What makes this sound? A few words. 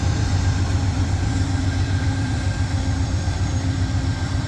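diesel locomotive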